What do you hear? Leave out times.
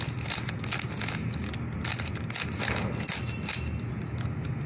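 3x3 Rubik's cube being twisted by hand.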